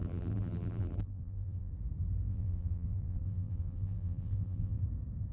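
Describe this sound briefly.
Car cabin noise while driving: a steady low rumble of engine and tyres on the road.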